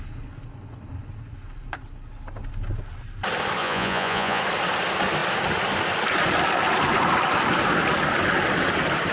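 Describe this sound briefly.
A low rumble with a few light clicks.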